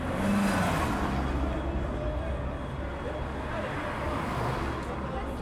Lisbon, Marques Pombal, football final cup
Football_cup_final, Benfica, Lisbon, people, singing, yelling